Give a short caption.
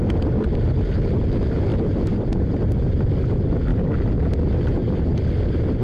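Tornado wind buffeting an exterior-mounted camera's microphone: a loud, continuous rumble.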